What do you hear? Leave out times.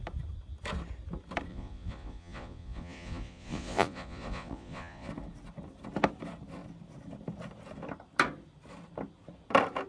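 Irregular knocks, clicks and scrapes of a plastic five-gallon water-cooler jug and its PVC pipe being gripped and worked loose by hand.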